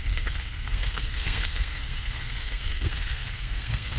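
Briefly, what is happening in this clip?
Potato wedges and meat patties sizzling in oil on a hot ridged cast-iron grill pan, with a few clicks of metal tongs moving them.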